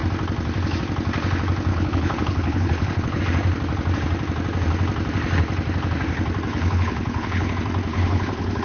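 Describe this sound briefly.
A small engine running steadily at idle, with scattered light knocks and clatter over it.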